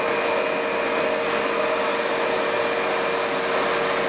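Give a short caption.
Three-deck automatic single-needle quilting machine and its conveyors running.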